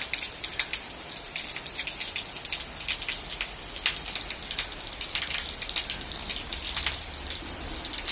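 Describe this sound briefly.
Steady rain falling on leaves and a wet concrete rooftop terrace, with many separate drop hits close by.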